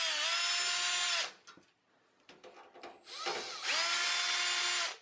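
Cordless drill/driver backing screws out of a computer case's sheet-metal frame: two runs of its motor whine, each about a second and a half long, the second starting a little after two and a half seconds in and rising in pitch as it spins up. Faint clicks of the bit and screws come between the runs.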